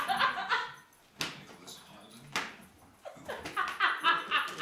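A young Weimaraner making rapid, repeated vocal sounds while play-fighting over a towel. The calls come in the first second and again in short bursts over the last two seconds. In the quieter middle stretch there are two sharp knocks.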